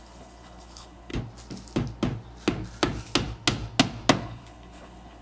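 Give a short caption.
Small claw hammer tapping a small nail into the panel of a flat-pack cube organizer.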